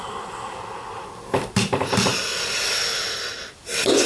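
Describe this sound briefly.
A man's long, heavy breaths close to the microphone.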